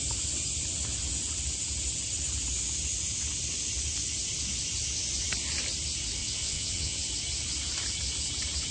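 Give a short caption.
Steady, high-pitched chorus of insects trilling without a break.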